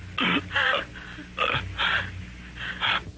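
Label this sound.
person gasping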